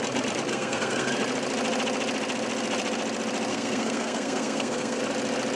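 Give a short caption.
Brother computerized embroidery machine starting to stitch. A few separate needle strokes come first.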